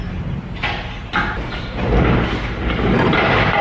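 Metal clanks, then a longer, louder rolling and scraping noise near the end, from a folding shop engine crane lifting an engine off a pickup bed.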